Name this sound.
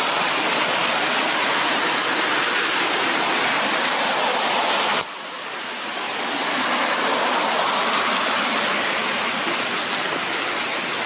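rain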